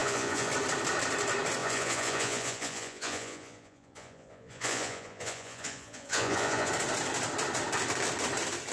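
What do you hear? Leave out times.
Chain-link mesh weaving machine running.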